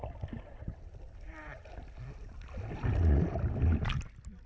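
Muffled underwater sound as a swimmer dives with the camera: water rushing and bubbling past the microphone, with heavy low thumps about three seconds in.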